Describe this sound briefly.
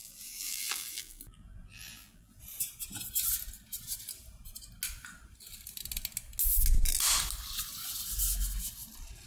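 Food takeaway packaging being handled: irregular crinkles, rustles and clicks.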